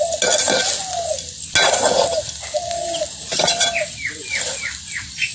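A metal spoon stirs and scrapes a thick, dry chilli, onion and dried-shrimp fry around a metal pot, with a few sharp clinks against the pot and a faint sizzle. A run of short, falling bird chirps sounds in the second half.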